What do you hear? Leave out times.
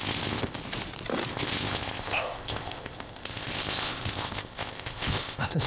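Dry twigs and dead leaf litter rustling and crackling, with many sharp snaps and clicks of thin dead branches, as they are pushed aside by hand.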